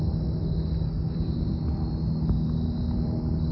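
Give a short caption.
Mooney M20J light aircraft, a single Lycoming four-cylinder engine driving its propeller, flying overhead with a steady low drone. A steady high-pitched buzz runs alongside it.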